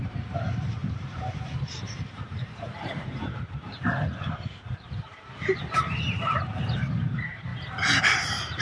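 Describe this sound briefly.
Outdoor park ambience: birds chirping repeatedly over a steady low rumble.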